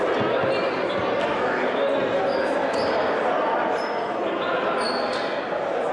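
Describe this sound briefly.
Basketballs bouncing on a hardwood gym floor under a steady murmur of voices in a large, echoing gym, with a few short high squeaks.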